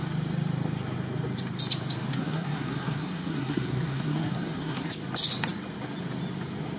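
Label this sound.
ambient noise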